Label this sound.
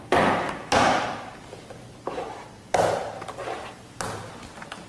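knife on board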